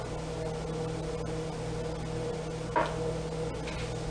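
Steady electrical hum in a small room, with a faint click just after the start and a single sharp click about three seconds in.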